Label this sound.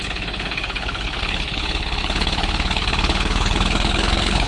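tractor engine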